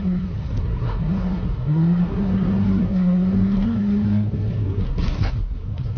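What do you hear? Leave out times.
Honda Civic's petrol engine heard from inside the cabin, revving up and dropping back over and over as the car accelerates hard and lifts off round a tight course. The engine pitch climbs in short rising sweeps about half a dozen times.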